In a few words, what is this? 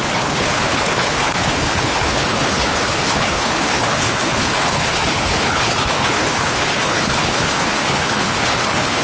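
hail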